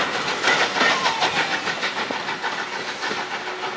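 Wheels of a steam-hauled passenger train's carriages clicking over the rail joints, the clicks growing fainter as the last coach moves away. A faint steady tone comes in near the end.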